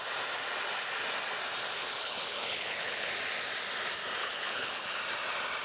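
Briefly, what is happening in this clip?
Oxy-fuel torch burning with a loud, steady hiss while bearings are torched off a dozer final-drive part.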